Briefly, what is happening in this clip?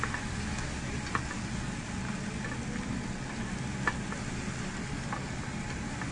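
Tomatoes and scrambled egg sizzling in a nonstick frying pan while being stirred, with scattered clicks of chopsticks against the pan over a steady low hum.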